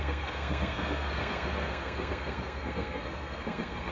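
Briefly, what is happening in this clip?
JR KiHa 47 diesel railcar passing close by. First comes a run of sharp wheel clacks over the rail joints.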